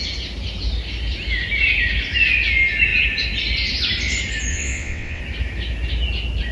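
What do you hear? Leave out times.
Several wild songbirds singing and chirping at once, their songs overlapping without pause, over a faint low rumble.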